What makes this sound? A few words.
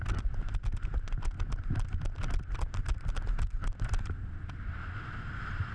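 wind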